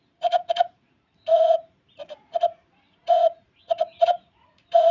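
A man imitating a bird's hooting call by blowing into his cupped hands: two quick hoots followed by one longer hoot, repeated three times, all at the same pitch.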